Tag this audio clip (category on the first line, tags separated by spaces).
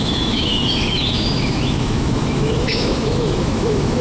Soundscapes > Nature
modified-soundscape natural-soundscape raspberry-pi phenological-recording nature soundscape data-to-sound sound-installation